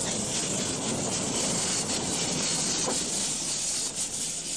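Narrow-gauge steam locomotive moving slowly past close by, with the noise of its steam and running gear.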